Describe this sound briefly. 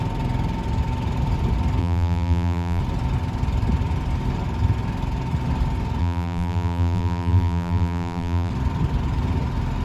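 Boat engine running steadily under way, a low rumble with a steady whine above it, over the hiss of rain falling on the river.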